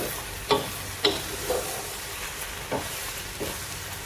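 Wooden spoon stirring penne pasta in tomato sauce in a nonstick pot, with soft knocks and scrapes against the pan at irregular intervals of roughly half a second to a second, over a faint sizzle from the pan.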